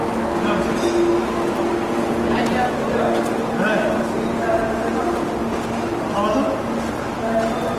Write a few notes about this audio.
Fullmoon on Istanbul, walking into quieter areas, towards Bomonti.